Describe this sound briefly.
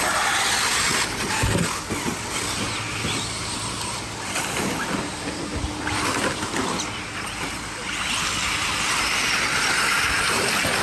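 A pack of RC off-road race cars running on a dirt track: high motor whine and tyre noise that swell and fade as the cars pass.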